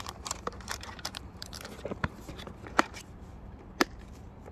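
Thin plastic packaging bag crinkling as it is pressed into a hard plastic carrying case. This is followed by four sharp plastic clicks about a second apart as the case lid is shut and its latches snap closed.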